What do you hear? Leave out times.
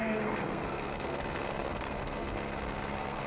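Rally cars at full speed on a special stage: turbocharged four-cylinder engines revving hard, with pitch repeatedly rising and dropping through gear changes and quick throttle blips. Tyres scrabble on the loose surface.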